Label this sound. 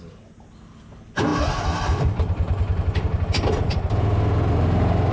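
UTV engine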